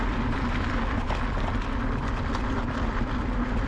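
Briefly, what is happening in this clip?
Continuous riding noise from a 48 V, 2500 W electric scooter under way.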